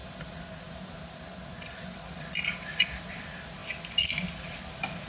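Light handling noise from a small plastic keychain and its metal ball chain: a few short clicks and small rattles in the second half as it is turned over in the fingers, over faint room tone.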